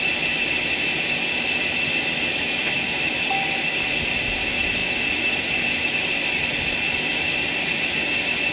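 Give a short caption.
Bell 429 helicopter's twin turboshaft engines running with a steady high whine over constant rotor and airflow noise.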